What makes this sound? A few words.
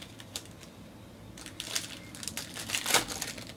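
card pack wrapper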